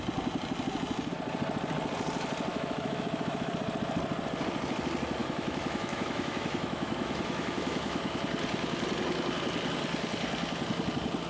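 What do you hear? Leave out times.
Small boat engine running steadily, driving a wooden longboat along a river.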